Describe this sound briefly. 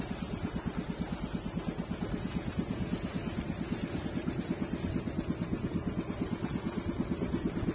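Small engine of an outrigger boat (bangka) running steadily under way, a fast, even chugging.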